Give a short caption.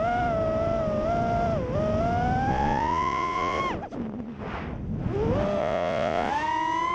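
Four EMAX RS2205 2300KV brushless motors with three-blade 5-inch props on an FPV racing quadcopter whining, the pitch wavering and sliding up and down with the throttle.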